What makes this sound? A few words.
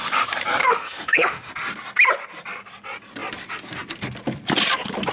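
dog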